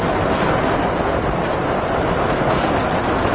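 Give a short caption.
Hurricane eyewall wind with wind-driven rain: a loud, steady rushing noise that buffets the microphone without letting up.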